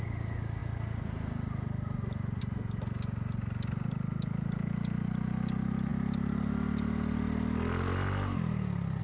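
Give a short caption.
Kymco People scooter's engine running while riding, its pitch rising and falling several times as the throttle is opened and eased off.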